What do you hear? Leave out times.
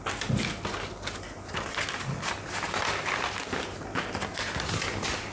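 Paper ballots being handled during the count: quiet, intermittent rustling and crinkling of paper with scattered soft taps.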